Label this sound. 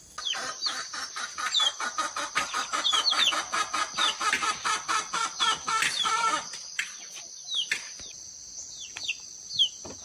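rooster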